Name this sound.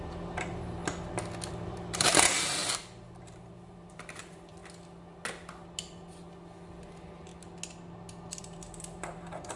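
impact driver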